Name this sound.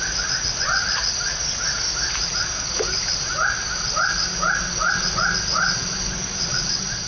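animal call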